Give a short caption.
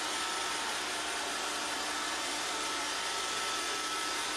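iRobot Roomba robot vacuum running its spot-cleaning cycle: a steady whir of its vacuum motor and brushes with a thin, steady high whine, unchanging in loudness.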